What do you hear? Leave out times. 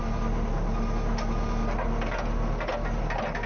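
Diesel engine of a JCB backhoe loader running steadily under load while the backhoe arm is worked by its hydraulic levers, heard from inside the operator's cab.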